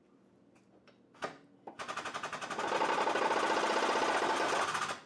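Shop press running with a rapid, even mechanical rattle as it presses a bearing onto a Land Rover LT77 gearbox shaft. It starts about two seconds in after a few light clicks, swells to full loudness and stops suddenly just before the end.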